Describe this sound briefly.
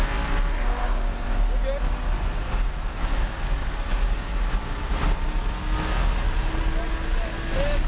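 Lamborghini Huracán LP610-4's 5.2-litre V10 heard from inside the cabin at track speed.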